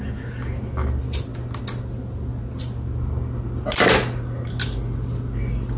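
One sharp scissors snip about two thirds of the way through, the loudest thing heard. Before it come a few light clicks of small plastic parts being handled.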